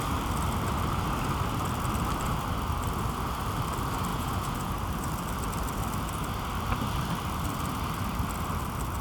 tent at the beach, fluttering strap, sound of the north sea
(Sony PCM D50, DPA4060)
13 September, ~17:00